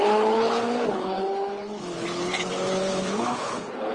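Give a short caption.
Ferrari 458's V8 engine accelerating hard.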